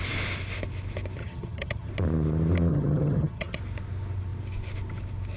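Small dog snoring in its sleep: a breathy, hissing breath at the start, then one low snore about one and a half seconds in that lasts just over a second, with small clicking snuffles in between.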